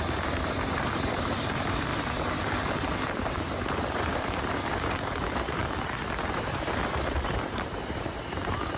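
Motorcycle riding: steady wind rush buffeting the microphone over the bike's engine and road noise.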